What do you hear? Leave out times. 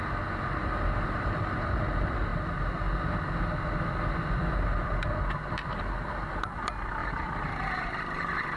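Go-kart engines running steadily.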